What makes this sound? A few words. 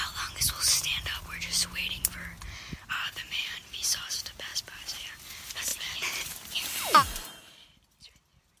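whispering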